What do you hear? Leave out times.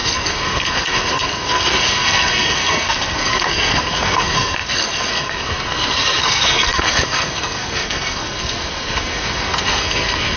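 Sailing yacht under way.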